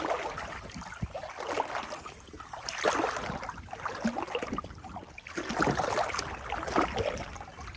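Wading through a shallow creek: water swishing and splashing around the legs in repeated surges, about one stride every second or so.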